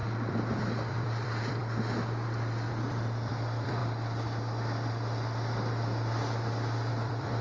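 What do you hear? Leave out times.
Yamaha 70 hp four-stroke outboard running steadily under way at about 11 mph, a low even drone, with wind on the microphone and water rushing past the hull.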